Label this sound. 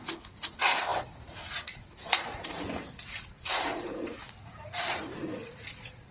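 shovel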